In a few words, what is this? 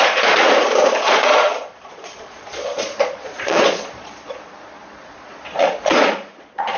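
toy truck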